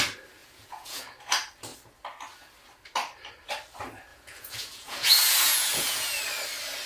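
Electric drill-driver starting suddenly about five seconds in and running on, its whine falling steadily in pitch. Before it, scattered light clicks and knocks.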